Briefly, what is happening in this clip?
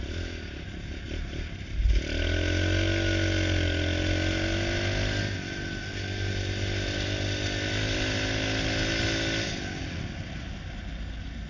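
Pit bike engine running under load while riding, revving up and easing off in several stretches, its pitch rising and falling, over steady road and wind noise.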